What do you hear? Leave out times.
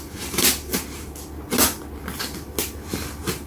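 Scissors snipping through packing tape on a cardboard box.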